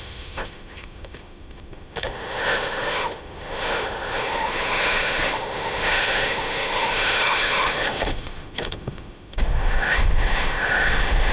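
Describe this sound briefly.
Spinning reel being cranked to retrieve a wobbler.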